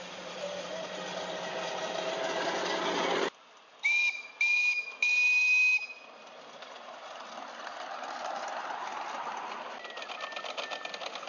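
Miniature live-steam locomotive's whistle blown three times, two short blasts and a longer one, steady and high-pitched. Before it, a ride-on miniature locomotive running along the track grows louder as it approaches, and after it the train's running noise carries on.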